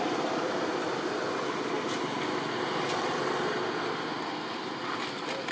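Steady forest background noise: an even hiss with a faint high steady tone running through it, and a few faint clicks near the end.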